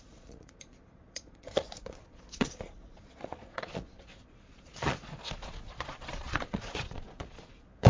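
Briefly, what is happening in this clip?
Cardboard trading-card box being opened and its paper inserts handled: scattered rustles, taps and scrapes.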